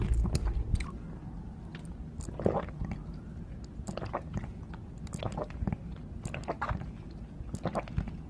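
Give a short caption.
Close-miked mouth sounds of biting into and chewing a blue jelly cube on a stick: a dense run of quick, wet clicks and crunches.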